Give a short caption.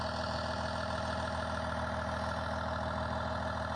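Truck engine idling steadily, one even, unchanging drone with no revving.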